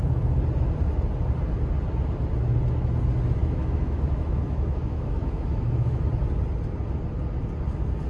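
Ford F-150 pickup cruising on a road, heard from inside the cab: a steady low drone of engine and tyre noise that swells a little now and then.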